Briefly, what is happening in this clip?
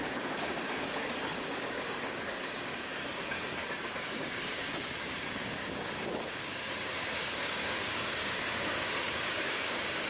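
Freight cars of a BNSF mixed freight train rolling past close by: a loud, steady rumble of steel wheels on rail with clicking as the wheels cross rail joints.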